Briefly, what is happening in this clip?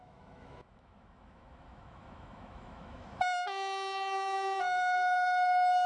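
Locomotive horns from passing trains, edited together: several short sharp blasts.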